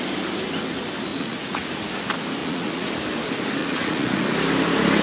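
Small birds give a few short, high chirps in the first half over steady outdoor background noise. A motorcycle engine approaches, growing louder near the end.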